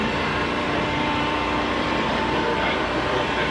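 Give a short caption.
Steady machine noise: a constant running hum with a few steady tones over an even hiss, unchanging throughout.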